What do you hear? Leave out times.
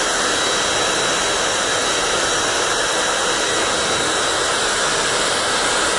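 Hand-held hair dryer blowing steadily, an even rush of air with a faint high whine.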